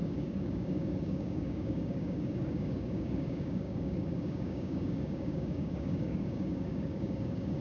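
Steady low rumble of a Boeing 757's Pratt & Whitney PW2037 engines and rushing air, heard inside the cabin as the airliner climbs out after takeoff.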